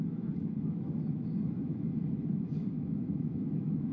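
Steady low rumble of an airliner's engines and rushing air, heard inside the passenger cabin on the approach to landing.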